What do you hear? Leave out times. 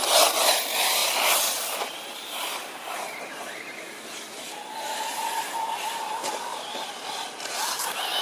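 Radio-controlled off-road cars running laps on a dirt track: motor whine rising and falling with the throttle, mixed with tyres scrabbling on loose dirt, coming and going in several passes.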